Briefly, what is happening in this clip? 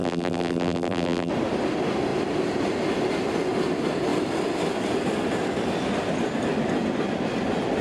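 A long train of empty open coal hopper cars rolling past, a steady loud rumble and rattle of steel wheels on the rails.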